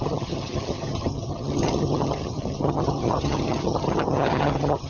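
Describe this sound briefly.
Wind buffeting the microphone while sliding fast downhill, with the rough scrape of edges on packed snow that rises and falls through the run.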